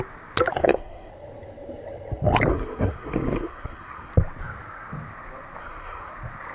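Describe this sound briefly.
Underwater sound picked up through the camera.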